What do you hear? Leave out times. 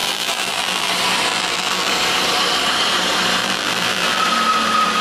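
Bandsaw resawing a pine board on edge: steady machine noise from the running saw, with a thin high whine from the blade in the cut that comes and goes.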